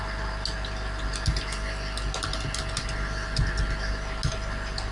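Computer keyboard typing: faint, irregular key presses as a line of code is entered.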